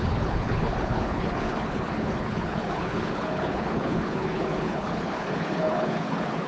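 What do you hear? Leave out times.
Slow river water swirling and lapping close to the microphone, a steady rush.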